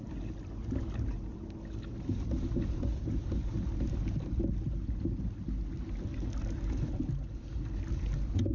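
Steady low rumble of wind and water against the kayak, with scattered light clicks and knocks from the reel and rod as the angler cranks in a hooked fish.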